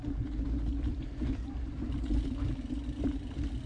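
Wind rumble on the microphone of a camera riding along on a mountain bike descending a dirt trail, mixed with the tyres rolling over dirt and rock, with a steady low hum.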